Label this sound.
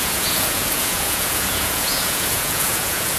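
rain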